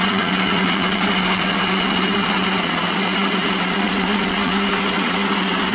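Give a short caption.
Countertop blender running steadily while blending an herbal mixture into a liquid syrup.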